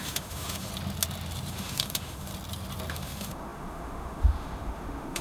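Young kindling fire crackling with small, scattered pops in the open firebox of a small woodstove, a stick being pushed in among the burning twigs. After about three and a half seconds the crackle drops away, leaving a quieter low rumble and one low thump about a second later.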